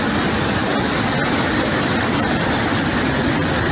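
Muddy flash-flood water rushing, a steady dense rush of noise that cuts off abruptly near the end.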